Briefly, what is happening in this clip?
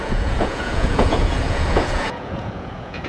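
ScotRail Class 156 Sprinter diesel multiple unit running into the platform, its diesel engine running with clicking from the wheels and a high squeal as it slows.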